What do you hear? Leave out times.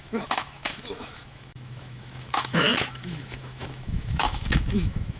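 Plastic toy swords clacking together in a mock sword fight.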